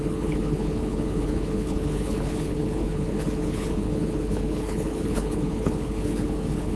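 Pen writing on ruled notebook paper, with faint scratches and taps of the strokes, over a steady low hum of room equipment.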